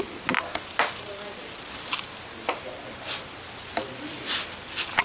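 Back joints popping under a manual back-cracking adjustment: a few soft clicks and rustles, then one sharp, loud crack near the end.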